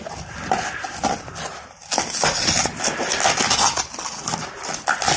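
Foil inner seal being peeled and torn off the mouth of a plastic powder tub: irregular crackling and tearing, mostly from about two seconds in.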